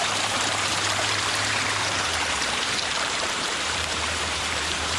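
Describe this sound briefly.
Small rocky woodland stream splashing over a little cascade, a steady rush of water close to the microphone.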